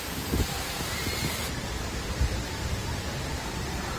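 Steady rushing of water from the Palais Longchamp cascade fountain, with irregular low rumbles underneath.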